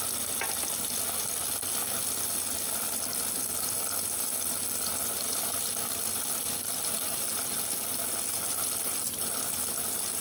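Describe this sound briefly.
Kitchen tap running steadily into a stainless steel sink, with a few light clicks and knocks now and then from handling the fish.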